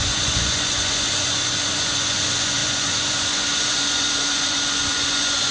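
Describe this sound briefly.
Cordless drill running steadily at speed, driving a #14 self-drilling tek screw through overlapping galvanized steel tubing.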